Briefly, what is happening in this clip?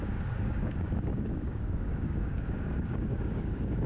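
Steady wind rushing over the microphone of a camera mounted on a racing bicycle at speed, with the bike's road noise underneath.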